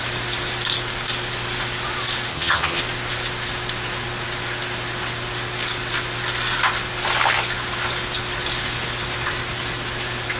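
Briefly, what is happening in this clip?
Crinkled aluminium foil crackling and rustling as foam parts are handled and pressed down on it: an irregular run of crackles with short hissing rustles, over a steady low electrical hum.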